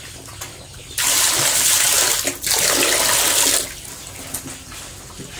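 Water from a hose splashing into a plastic tray on a concrete floor, in two spurts of about a second each with a short break between them.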